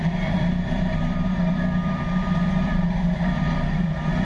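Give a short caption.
LS3 V8 of a 1987 Chevrolet Camaro race car running hard under racing load, heard from inside the cabin. It makes a loud drone whose pitch wavers only a little.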